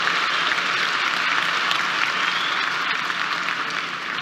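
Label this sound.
audience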